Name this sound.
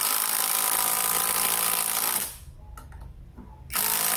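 impact driver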